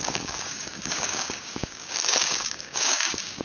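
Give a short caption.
Footsteps crunching through dry fallen leaves.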